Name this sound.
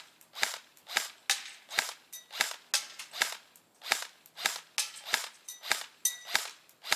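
airsoft gun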